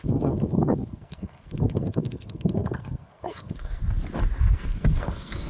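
A hand lever grease gun being worked on a grease fitting at a mini excavator's bucket pivot: irregular clicks and knocks, with a quick rattle of clicks about one and a half seconds in.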